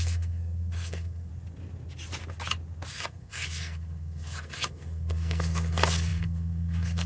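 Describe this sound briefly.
Loose paper sheets and book pages being picked up, shuffled and laid down, with short rustles, flaps and crinkles.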